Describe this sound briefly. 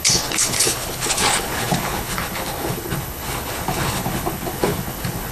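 Blue painter's tape being pulled off the roll and torn in repeated ripping bursts, with rubbing as the strips are pressed down along the rocket's fin joints.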